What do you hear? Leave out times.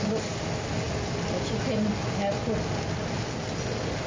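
Chicken sizzling as it is stir-fried in an aluminium wok, with a steel ladle stirring it and now and then scraping or knocking against the pan.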